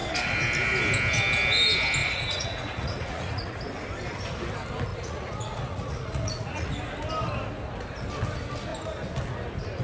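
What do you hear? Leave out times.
Basketball game sounds echoing in a gym: a basketball dribbling and bouncing on a hardwood court, with sneakers and indistinct shouts from players and spectators.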